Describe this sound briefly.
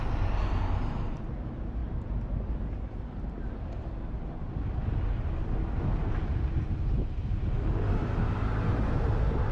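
City street traffic: double-decker buses and cars passing with a continuous rumble of engines and tyres.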